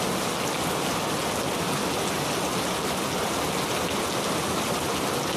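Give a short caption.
Heavy rain falling steadily, an even hiss of drops with no let-up.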